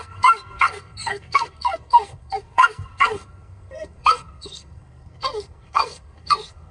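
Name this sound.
dog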